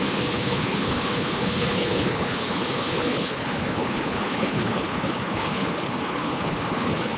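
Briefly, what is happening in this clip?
Steady rushing noise of a recirculating fish-farm system: water running through the tanks along with the pumps.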